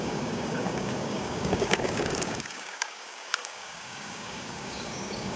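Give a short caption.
Feral pigeons taking off.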